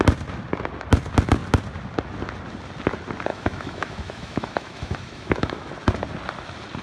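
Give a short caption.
Many fireworks going off at once.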